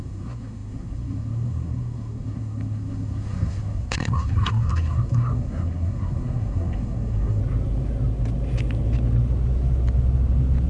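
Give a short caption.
Car driving, heard from inside the cabin.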